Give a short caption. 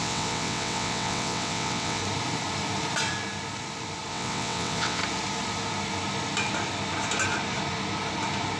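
Chicken sizzling as it fries in a stainless steel frying pan, stirred with a spatula.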